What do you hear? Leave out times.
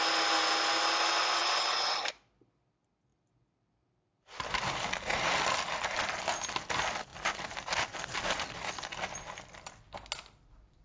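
A hand rummaging through a metal tray of loose screws, washers and small metal parts.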